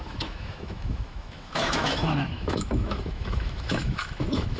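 Rummaging through rubbish in a plastic wheelie bin with a gloved hand and a grabber tool: plastic bags rustling and containers knocking and clicking, with a louder burst of rustling about two seconds in.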